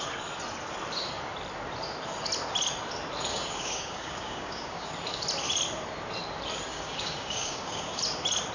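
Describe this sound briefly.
Small birds chirping again and again in short high notes.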